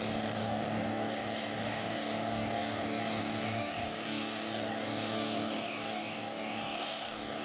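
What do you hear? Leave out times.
Gleaner R75 combine harvester running under load while harvesting wheat: a steady, even drone of engine and threshing machinery.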